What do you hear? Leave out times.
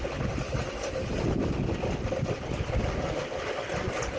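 Storm-force wind gusting and buffeting the microphone in an uneven low rumble that swells and eases, over heavy rain falling.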